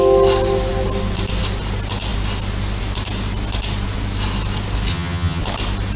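The tail of a Windows warning chime, the alert for a Microsoft Access message box saying a required field was left empty, ringing out and fading over about a second and a half. Then a computer mouse clicks sharply several times, spread out about a second apart.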